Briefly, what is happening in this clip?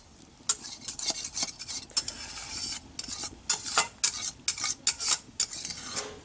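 A metal cooking utensil scraping and clinking against a metal wok in quick, irregular strokes.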